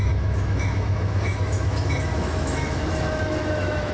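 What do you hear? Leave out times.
Amtrak passenger train passing at speed.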